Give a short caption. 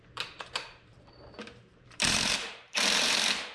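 Impact wrench with a 2-3/4-inch impact socket hammering on the large countershaft nut of an IH 1066 transmission.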